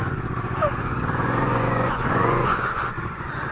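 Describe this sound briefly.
Motorcycle engine climbing a steep dirt hill, its note rising and falling as the throttle works.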